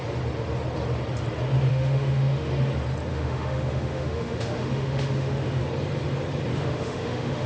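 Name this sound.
monster truck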